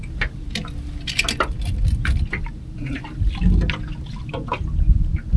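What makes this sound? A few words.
fishing gear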